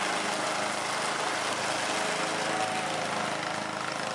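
Riding lawn mower's engine running steadily as the mower drives across the grass.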